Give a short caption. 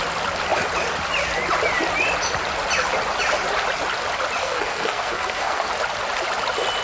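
A steady rushing noise, like running water, with a few brief high chirps and scattered faint clicks.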